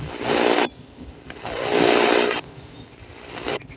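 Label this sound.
radio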